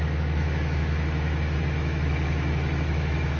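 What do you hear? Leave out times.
Tractor's diesel engine running steadily under load while working a flail mower, heard from inside the cab.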